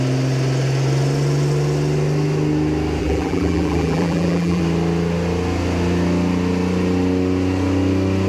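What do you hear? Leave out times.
1992 Chevy S-10 pickup's engine doing a dyno pull on a chassis dynamometer.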